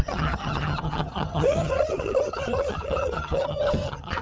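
Two men laughing hard together into studio microphones: a quick run of short 'ha-ha' pulses, several a second, with one drawn-out laugh near the end.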